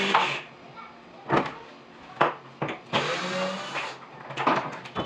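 A small power tool's motor whirring in two short bursts, each about a second long, the second rising in pitch, with sharp knocks on wood in between, as the lower part of a plywood wardrobe is put together.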